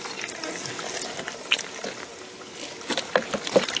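Bare hands digging and squelching through wet mud, with three short wet slaps, the loudest about three seconds in.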